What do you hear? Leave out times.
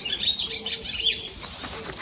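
Songbirds chirping and singing, a run of short high chirps and phrases.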